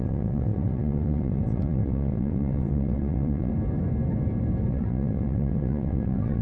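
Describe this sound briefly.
Airbus A320 jet engines heard from inside the passenger cabin: a steady, loud roar with several steady whining tones over it.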